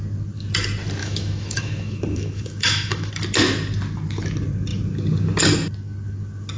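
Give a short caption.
Sharp metallic clicks and taps from the platter clamp and aluminium platter of an opened hard disk drive being handled: a couple of light clicks.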